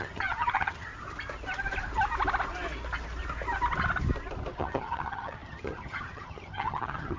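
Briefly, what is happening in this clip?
Turkeys gobbling and calling again and again, with chickens clucking among them.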